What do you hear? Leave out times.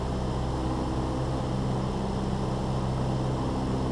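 Cessna 172's piston engine and propeller droning steadily in cruise flight, under a wide rush of airflow noise.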